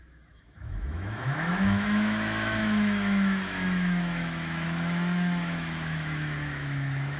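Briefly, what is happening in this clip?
Volkswagen Passat B5 engine: a low rumble.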